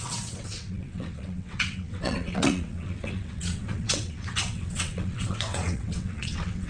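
Eating sounds: wet chewing and slurping, with spoons clicking now and then against bowls, over a steady low hum.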